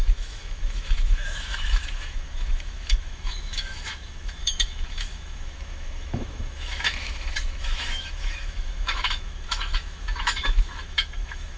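Scattered metal clinks and clicks from a heavy wrecker's underlift fork being fitted under a dump truck's rear end, over a steady low rumble.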